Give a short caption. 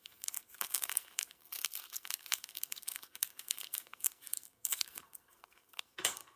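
Crinkling of a basketball card pack's shiny foil wrapper as it is handled and cut open with scissors.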